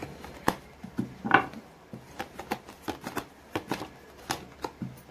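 Tarot cards being shuffled by hand: an irregular run of quick card snaps and flicks, the loudest about one and a half seconds in.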